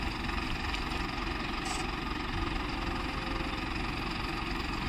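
Diesel farm tractor engines idling steadily.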